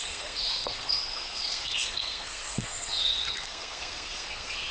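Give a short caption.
Small birds chirping now and then over a steady background hiss, with a few faint clicks.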